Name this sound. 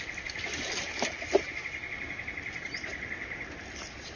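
insect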